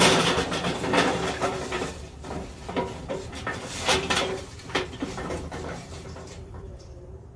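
Fully lit, ashed-over charcoal briquettes tumbling out of a metal chimney starter onto a grill's charcoal grate. A clatter of clinks and knocks, busiest at first, with a few louder knocks midway, then thinning to scattered clinks.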